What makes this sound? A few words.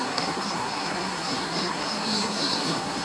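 cricket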